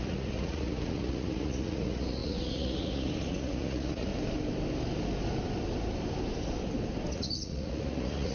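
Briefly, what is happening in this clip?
Onboard sound of a go-kart lapping an indoor track: its engine running hard close to the microphone, with short falling tyre squeals in the corners several times.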